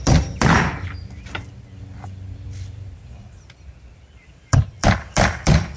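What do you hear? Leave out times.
Hammer driving nails by hand into cedar bevel siding.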